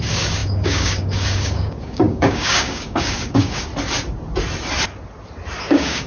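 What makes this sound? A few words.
paintbrush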